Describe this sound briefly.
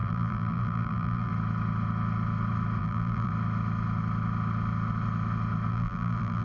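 Motorcycle engine running steadily at cruising speed, with wind and road noise, picked up by a camera mounted on the bike; the engine note holds the same pitch throughout.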